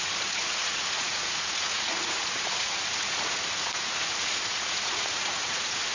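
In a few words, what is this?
rain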